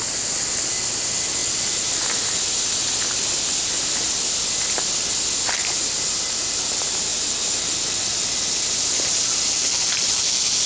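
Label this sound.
insects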